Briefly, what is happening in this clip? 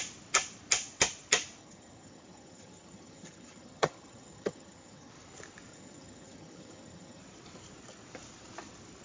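Hammer blows on a blade driven into a thick bamboo pole.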